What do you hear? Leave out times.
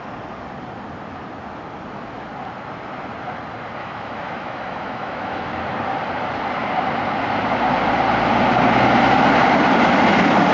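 Tokyo Metro 16000 series electric train running through the station at speed without stopping.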